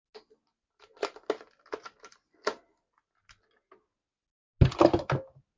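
Kitchen utensils and cookware being handled: a scatter of light clicks and knocks, then a louder clatter about five seconds in.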